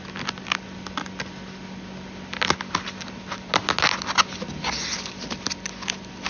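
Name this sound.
plastic sleeve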